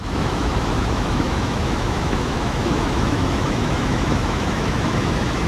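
Steady rush of water from a cascading mountain stream, starting abruptly a moment in.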